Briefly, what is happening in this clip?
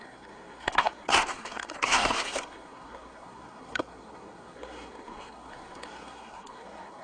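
Old paper lining inside a wooden pine gun case rustling and crinkling under a hand, with irregular scrapes and small knocks. The handling comes in bunches.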